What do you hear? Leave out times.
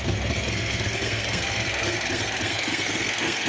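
FSM Syrena 105's 842 cc three-cylinder two-stroke engine idling steadily.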